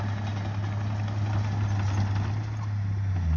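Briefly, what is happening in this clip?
Heavy earthmoving machine's diesel engine running loudly.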